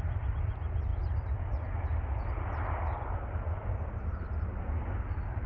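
Jet airliner engine noise, a steady broad rush, with heavy wind rumble on the microphone. A few faint high chirps come about one to three seconds in.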